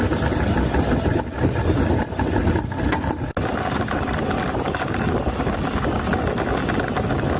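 Brushless-motor radio-controlled truck driving fast over rough forest ground, heard from a camera mounted on it: a steady rumbling rattle of wheels, chassis and motor. The sound breaks off for an instant about three seconds in.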